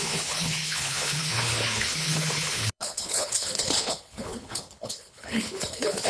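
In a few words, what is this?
shower water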